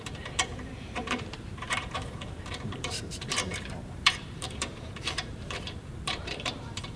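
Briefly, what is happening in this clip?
Small irregular clicks and ticks of a dust level sensor being threaded by hand into a metal drum lid.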